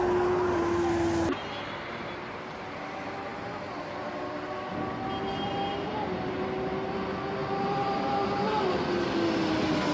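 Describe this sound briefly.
Sport motorcycle engines at high revs.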